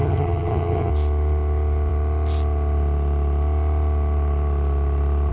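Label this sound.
boat engine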